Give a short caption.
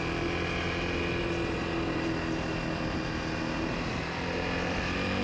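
Quad bike (ATV) engine running under throttle across sand dunes, its pitch falling and rising as the rider lets off and opens up again.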